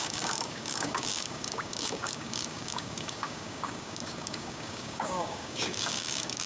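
Fishing reel cranked and clicking while a hooked fish is fought on the rod: irregular ticks and clicks, with short bursts of hiss at the start and again near the end.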